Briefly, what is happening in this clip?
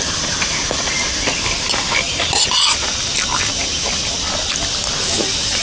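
Cicadas droning steadily and high-pitched, with short intermittent clatters and rustles of things being handled.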